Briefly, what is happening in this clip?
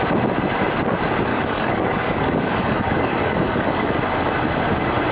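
1950s-built ES401 catenary-maintenance railcar, heard right at its bogie while running: its wheels roll on the rails and its brake rigging and suspension rattle in a steady, loud running noise.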